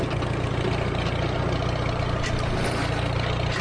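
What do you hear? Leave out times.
Engine of the machine pulling a non-running Farmall H tractor, running steadily.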